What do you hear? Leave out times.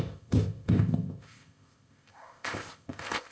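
Rubber mallet knocking a new wooden floor plank down into the adhesive to seat it.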